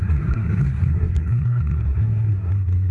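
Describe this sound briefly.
Snowmobile engine running as it tows a sled over snow, heard from the sled under heavy rumble and scraping from the ride.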